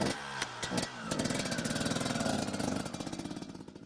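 Two-stroke motocross bike engine revved in several quick throttle blips, then pulling away in a steady run that fades out as it rides off.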